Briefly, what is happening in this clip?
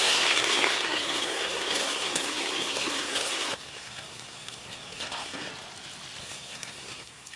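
Sliced onions deep-frying in a large iron kadai of hot oil.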